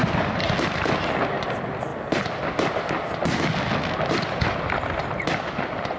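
Aerial fireworks display: shells bursting and stars crackling in a dense, unbroken run of overlapping bangs and crackles.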